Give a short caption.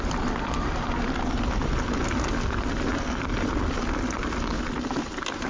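Mountain bike rolling over rocky singletrack: tyres crunching on loose stone, with frequent small knocks and rattles from the bike, and wind rumbling on the handlebar camera's microphone.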